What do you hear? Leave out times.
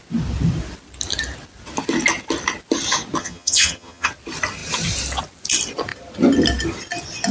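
A person quietly chewing a mouthful of kabsa rice with chicken, close to the microphone, in irregular bursts with a few sharp clicks.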